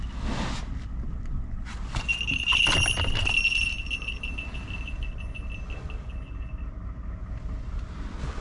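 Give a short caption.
Falconry bell on a goshawk ringing as the hawk launches off the glove and out of a truck window.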